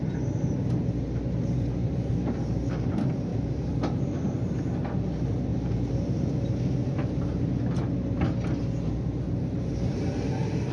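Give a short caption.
Hitachi excavator's diesel engine running steadily under working load, heard from the operator's seat, with occasional sharp knocks and clanks from the boom and bucket as it digs and dumps mud.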